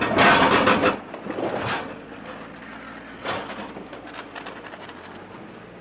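Backhoe loader's front bucket and the torn metal debris it carries clattering and scraping, loudest for about a second near the start, with shorter clatters about two and three and a half seconds in, then a faint rattle that fades.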